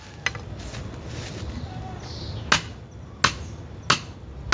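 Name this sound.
chopping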